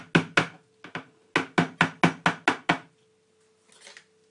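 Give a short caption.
Metal kitchen utensil mashing and beating baked beans in stock in a bowl.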